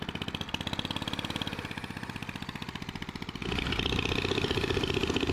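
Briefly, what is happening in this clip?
Turbocharged, fuel-injected Predator 420cc single-cylinder engine of a drift trike running as the trike rides off, a rapid even putter.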